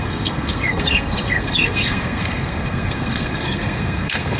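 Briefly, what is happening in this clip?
Small birds chirping in quick short calls over a steady low background rumble.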